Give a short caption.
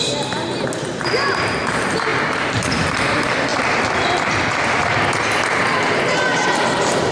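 Table tennis rallies: the ball clicking sharply off paddles and the table in quick, irregular succession, over a steady murmur of voices in a large sports hall.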